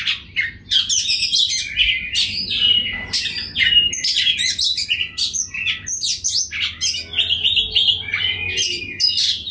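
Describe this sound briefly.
Oriental magpie-robin singing at full strength, a fast, almost unbroken run of varied whistles and chirps with only a few brief pauses.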